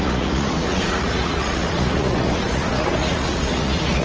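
Steady hiss of background noise, with a faint soft click about three seconds in.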